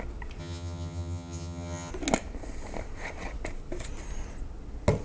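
Scattered light clicks and crinkling from thin aluminium skin and tape being handled as the rudder's leading edge is rolled around a pipe, over a steady low hum. A few faint high chirps rise and fall near the middle.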